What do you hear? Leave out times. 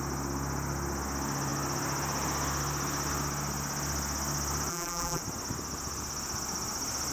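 Steady road traffic noise from passing vehicles.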